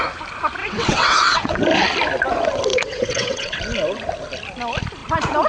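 Water splashing and sloshing in irregular bursts right at the microphone, as from a camera held at the water's surface, with people's voices in the background.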